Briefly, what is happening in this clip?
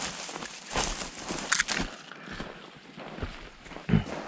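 Footsteps on dry, stony ground and brushing through pine scrub, irregular scuffs and crackles.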